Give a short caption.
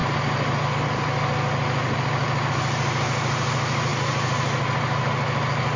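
Diesel multiple-unit train engines idling at the platform.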